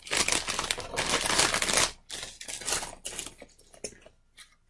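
Clear plastic bag crinkling as it is handled and opened and a wrapped bundle is pulled out. The crinkling is dense for about two seconds, then thins to scattered rustles that fade out near the end.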